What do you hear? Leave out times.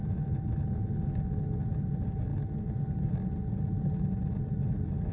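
Boeing 777 jet engines running at high power during take-off: a loud, steady low rumble with a faint steady whine above it.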